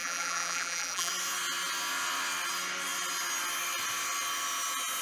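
Electric multifunction woodworking machine running steadily at full speed as a pine board is fed over its jointer-planer.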